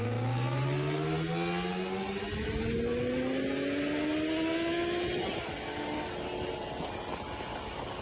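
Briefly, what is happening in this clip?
Suzuki Bandit inline-four motorcycle engine heard from the rider's seat.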